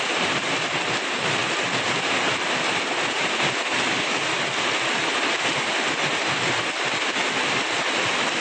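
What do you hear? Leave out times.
Heavy rain falling steadily, a dense even hiss.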